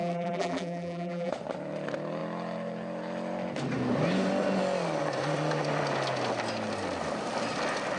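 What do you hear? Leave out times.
Rally cars driven flat out: engine revs climb and drop back repeatedly through gear changes and lifts off the throttle.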